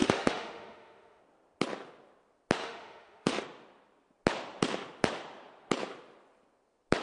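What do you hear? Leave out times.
VC 'Supreme Meteor Rain' firework cake firing.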